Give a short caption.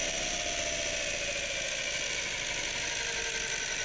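The motor of a radio-controlled model aircraft, heard from its onboard camera: a loud, steady high-pitched whine.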